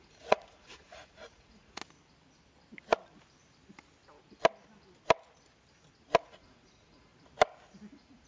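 A large cleaver chopping food on a wooden cutting board: six sharp knocks spaced unevenly over several seconds, with softer taps between them.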